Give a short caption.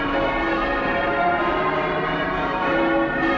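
Ring of ten bells in D-flat (tenor 38 cwt), cast in 1892 by John Taylor & Co., being rung full circle in change ringing: an unbroken, evenly paced stream of overlapping bell strikes, heard from the ringing room below the bells.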